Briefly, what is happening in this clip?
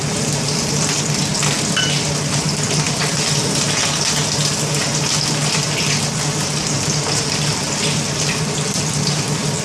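Cut okra frying in hot oil in a nonstick pan: a steady crackling sizzle, stirred with a plastic spatula that gives a few light clicks against the pan. A low steady hum runs underneath.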